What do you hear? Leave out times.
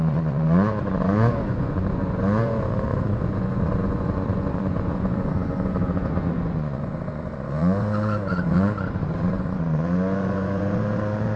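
Snowmobile's Rotax 503 two-stroke engine running under way, its pitch rising and falling with the throttle.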